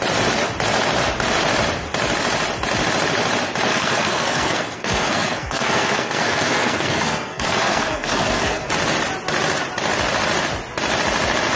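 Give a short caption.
Sustained automatic gunfire: long, nearly continuous machine-gun bursts broken by many short pauses.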